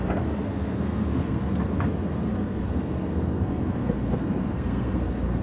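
JCB backhoe loader's diesel engine running steadily under load while the machine works, with a few faint knocks.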